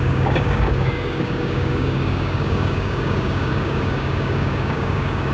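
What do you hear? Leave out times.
Steady low machine hum in a repair shop.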